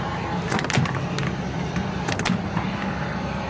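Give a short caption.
High-pressure drain jetter running steadily while its hose works inside a blocked drain, with sharp knocks and clicks as the hose is pushed and pulled. The hose keeps catching where the drain pipe has shifted, a sign of a displaced drain that needs repair.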